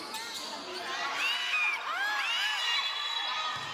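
Basketball game sounds: sneakers squeaking in a flurry of short chirps on the court floor, with the ball bouncing, over the steady chatter of a crowd in a large hall.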